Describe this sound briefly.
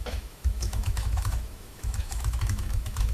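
Computer keyboard being typed on: an irregular run of key clicks as a line of code is entered.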